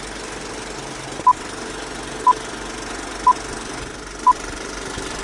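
Five short, identical beeps exactly a second apart, like an intro countdown, over a steady mechanical rattling whir.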